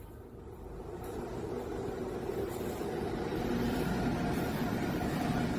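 Goods train hauled by two electric locomotives approaching and passing close by: the rumble of wheels on rails swells over the first few seconds, and a steady hum from the locomotives comes in as they draw level.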